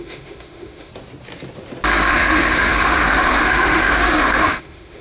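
Electric orbital polisher with a wool buffing pad running on freshly wet-sanded yellow paint, buffing polishing compound. It starts about one and a half seconds in, runs steadily for about three seconds and cuts off sharply.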